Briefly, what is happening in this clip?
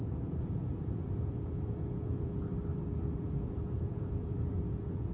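Steady in-cabin rumble of an Airbus A321-231 airliner in flight on its descent, made by airflow and its IAE V2500 turbofan engines, with a steady low hum running through it.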